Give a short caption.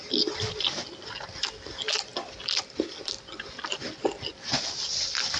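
Close-up chewing of spicy instant noodles.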